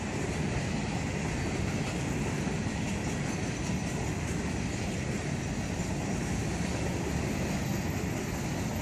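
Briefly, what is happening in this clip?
Florida East Coast Railway freight train's open-top hopper cars rolling past on the rails.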